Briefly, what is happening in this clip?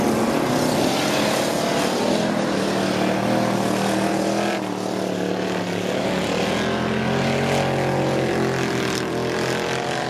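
Engines of several ice-racing cars revving up and falling back over and over as they race around the ice track, more than one engine heard at once.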